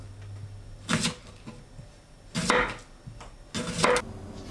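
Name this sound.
knife chopping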